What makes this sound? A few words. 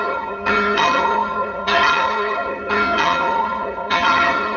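church bell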